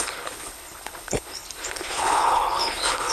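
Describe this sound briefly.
A songbird singing.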